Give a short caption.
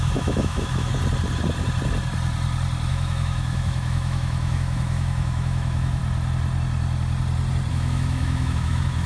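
2019 Honda CB650R's inline-four engine idling steadily.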